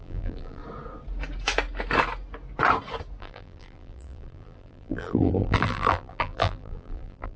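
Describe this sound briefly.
An NVMe SSD's plastic and cardboard retail packaging being handled and opened: scattered crinkles and sharp clicks, with a few louder snaps.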